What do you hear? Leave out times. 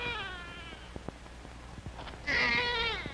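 Newborn baby boy crying in the minutes after birth: three thin, wavering cries, the last two loud.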